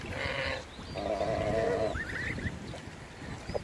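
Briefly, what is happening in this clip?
Domestic geese honking.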